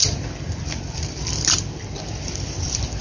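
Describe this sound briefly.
Fine-mesh fishing net being handled and shaken out over wet mud, giving scattered light crackles and rustles.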